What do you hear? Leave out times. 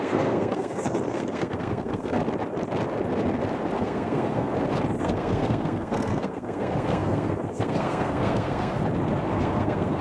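Avro Lancaster's four Rolls-Royce Merlin V12 engines droning as the bomber flies past overhead.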